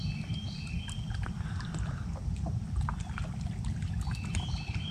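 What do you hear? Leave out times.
Open-air lake ambience from a boat: a steady low rumble.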